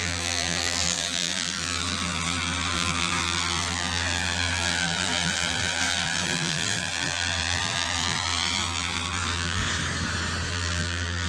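Display aircraft's engine running loud and steady as the plane flies by, the sound sweeping in pitch as it passes.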